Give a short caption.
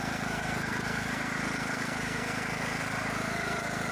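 Riding lawn mower's engine running steadily under way, with a steady high whine over the drone.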